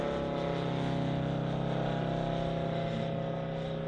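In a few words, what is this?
model aircraft engine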